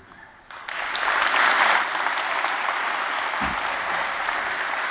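Audience applauding. It starts just under a second in, is loudest for the first second or so, then goes on steadily.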